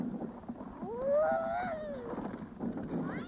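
A cat meowing: one long meow that rises and falls over about a second and a half, then a second meow starting with a steep upward slide near the end.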